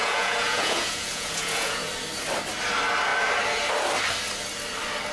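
A smaller hand stone ground over a large lithographic limestone slab in a wet slurry of 180 silicon carbide grit: a gritty scraping hiss that swells and fades with each stroke of the graining.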